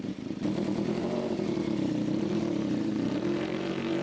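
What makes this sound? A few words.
motorcycle engine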